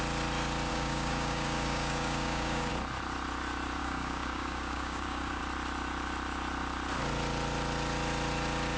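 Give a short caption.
Gas pressure washer with a 160 cc engine running steadily under load, with a hissing spray over the engine note.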